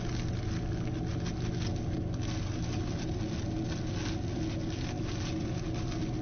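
Pan of tomato-sauced ground beef sizzling and crackling as frozen peas are poured in from a crinkling plastic bag, over a steady low hum.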